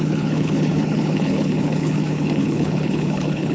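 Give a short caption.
Electric mixer running steadily with a constant hum, whipping eggs and oil into mayonnaise as the oil is added.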